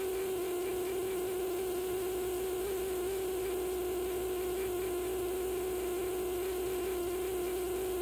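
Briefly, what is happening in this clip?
Pneumatic air scribe buzzing steadily on one even high hum as its needle tip chips rock matrix away from fossil fish teeth.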